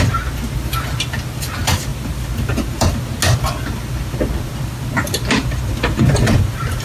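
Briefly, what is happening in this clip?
Scattered clicks and light metallic knocks of bolts, nuts and tools as an automatic vent opener is fitted to a greenhouse's metal roof-vent frame.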